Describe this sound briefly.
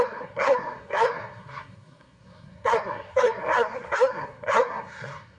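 A tethered dog barking angrily in quick runs of several barks.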